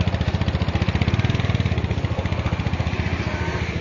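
Diesel engine idling with a fast, even chugging, growing a little louder about one and a half seconds in.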